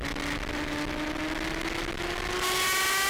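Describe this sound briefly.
Onboard sound of a motorcycle at track speed: the engine note falls and rises several times through the corners under heavy wind noise on the microphone.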